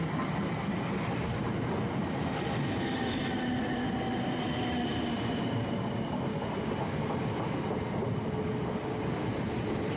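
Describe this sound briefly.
South Western Railway Class 455 electric multiple unit running into the platform and slowing, its wheels running on the rails under a slowly falling whine from its traction equipment.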